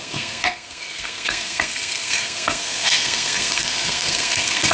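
Pieces of turkey in teriyaki marinade sizzling in a frying pan while a wooden spatula knocks and scrapes against the pan, stirring them. The sizzle grows louder and thicker from about halfway through as the pan heats the meat.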